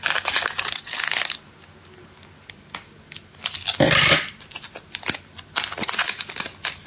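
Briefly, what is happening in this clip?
Foil Pokémon booster pack being snipped open with small scissors and its wrapper crinkled and handled, in several bursts of rustling.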